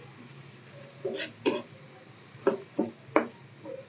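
Metal spatula scraping and knocking against a kadai while thick masala is stirred: a few short, faint scrapes and taps, spread from about a second in to the end.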